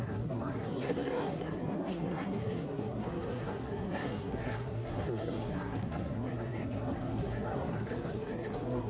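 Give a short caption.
CP 9500-series diesel railcar running steadily along the track, its engine and wheel-on-rail noise heard from the cab, with voices murmuring underneath.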